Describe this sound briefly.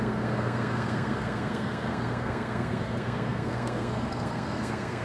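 Rooftop package air-conditioning unit running.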